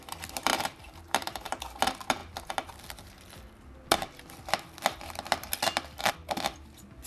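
Kitchen knife chopping at a red sea urchin on a wooden cutting board: many sharp, irregular knocks and cracks as the blade hits the hard, spiny shell. The shell proves harder to split than expected.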